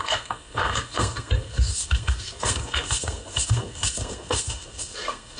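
Screwdriver working screws inside a plastic CCS charging connector, with the connector handled: faint irregular clicks and ticks, and a louder knock near the end.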